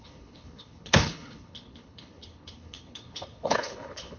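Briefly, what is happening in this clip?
Kitchen handling clatter: cupboard doors and things being moved on the counter.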